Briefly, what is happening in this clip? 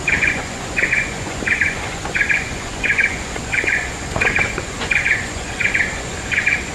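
Insects droning with a steady high whine.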